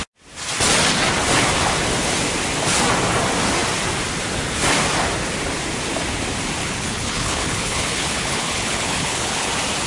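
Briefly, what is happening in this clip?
Thunderstorm ambience.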